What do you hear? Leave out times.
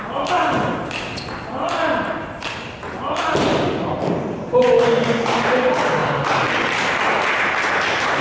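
Table tennis balls clicking off paddles and the table, with voices in the background.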